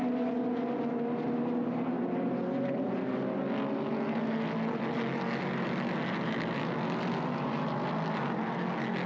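Several race car engines running at once on a road course, their pitches rising and falling as the cars pass through a turn.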